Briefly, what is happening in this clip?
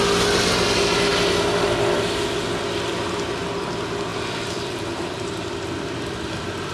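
A motor vehicle passing by.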